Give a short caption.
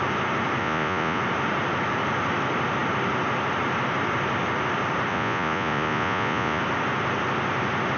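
Steady hiss of heavy rain mixed with a passenger train's coaches rolling slowly past, with no clear wheel beat.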